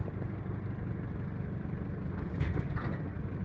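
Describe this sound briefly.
Belarus tractor's diesel engine idling steadily, with a few short sharp clicks or knocks over it.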